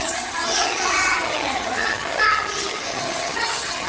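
Young preschool children chattering among themselves, several high voices overlapping in a low background murmur.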